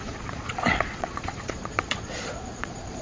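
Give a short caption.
Stone pestle knocking and grinding in a small stone mortar, with scattered sharp taps.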